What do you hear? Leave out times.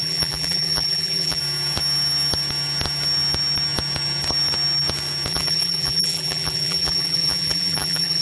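Piper Cherokee's engine and propeller droning steadily in flight, with a low tone that wavers slowly and a steady high-pitched whine over it.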